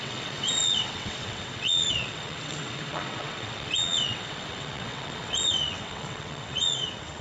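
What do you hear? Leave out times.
Juvenile lesser black-backed gull calling.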